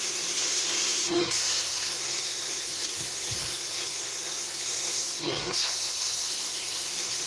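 Graco HVLP paint sprayer running: a steady hiss of air and paint from the spray gun over the even hum of its turbine. The hiss breaks off briefly twice.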